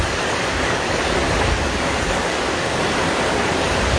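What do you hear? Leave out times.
Heavy rain falling steadily on forest foliage, with gusts of wind rumbling low.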